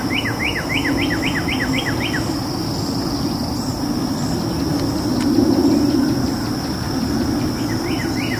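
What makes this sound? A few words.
bird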